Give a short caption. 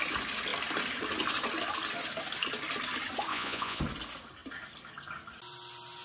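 Portable carpet extractor running with a steady motor whine.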